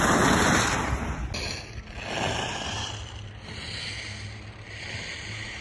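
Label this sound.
skis on snow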